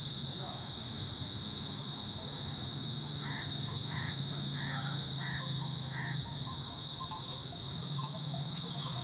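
Steady, high-pitched insect trill from an insect chorus, unbroken throughout, over a faint low hum, with a few faint short chirps in the middle.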